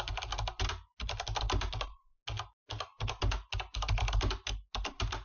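Computer keyboard typing, rapid keystrokes in about seven quick bursts separated by brief pauses.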